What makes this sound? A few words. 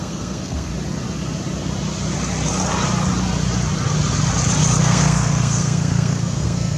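vehicle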